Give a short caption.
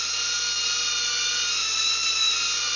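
BetaFPV Aquila16 FPV drone's small motors and propellers whining, high-pitched and steady.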